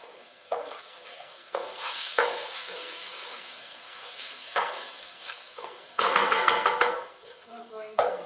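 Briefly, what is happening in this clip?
Ground turkey sizzling over high heat in a stainless steel sauté pan, stirred with a wooden spoon in repeated scraping strokes.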